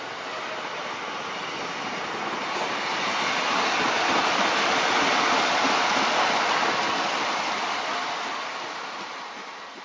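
Sprinter diesel multiple unit running past on the line. Its engine and wheel noise grows louder, is loudest about halfway through as it goes by, then fades as it draws away.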